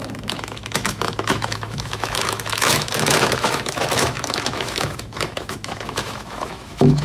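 Plastic poly mailer crinkling and crackling as it is slit open with a knife and handled, with irregular crackles throughout and a louder tearing crinkle about three seconds in.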